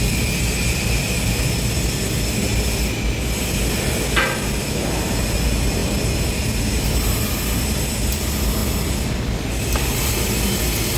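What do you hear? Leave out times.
Steady loud workshop noise from a steel fabrication shop.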